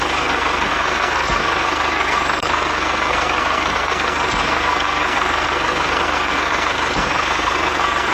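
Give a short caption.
A diesel engine running steadily.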